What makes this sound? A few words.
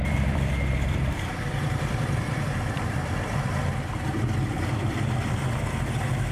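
car engine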